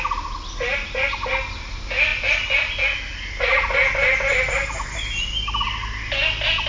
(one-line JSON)
{"title": "蓮華池藥用植物標本園, Yuchi Township - In the Plaza", "date": "2016-04-26 07:06:00", "description": "Frogs chirping, Birds singing", "latitude": "23.92", "longitude": "120.89", "altitude": "700", "timezone": "Asia/Taipei"}